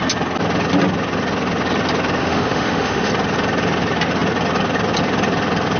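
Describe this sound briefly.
Steyr 50 tractor's diesel engine idling steadily close by.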